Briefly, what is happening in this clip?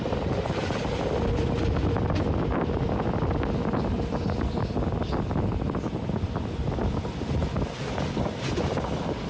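Rhaetian Railway Allegra electric train running on the rails, heard from an open window.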